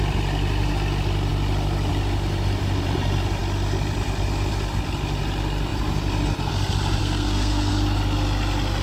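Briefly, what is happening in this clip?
Kubota MU4501 tractor's four-cylinder diesel engine running steadily under load as it drags cage wheels through a flooded rice paddy.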